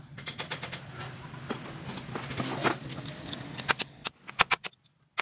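Sharp metallic clicks of a hand ratchet wrench working the hub bolts on a truck's wheel hub, coming in short irregular clusters. A low steady hum runs underneath and fades out a little after three and a half seconds in.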